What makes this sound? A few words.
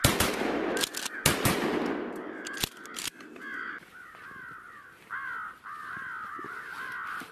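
crow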